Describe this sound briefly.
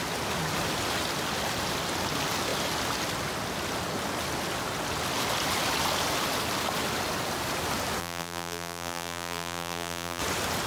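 Fast-flowing stream rushing over rocks.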